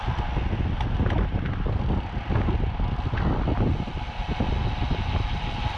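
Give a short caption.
Wind rushing over the microphone of a camera riding on a road racing bike at race speed, with road and drivetrain rumble and a steady hum.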